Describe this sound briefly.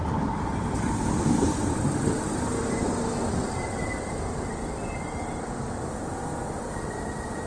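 8300-class DART electric multiple unit running into the platform and braking to a stop, its wheels on the rails growing louder as it nears.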